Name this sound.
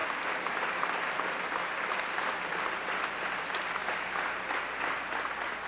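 audience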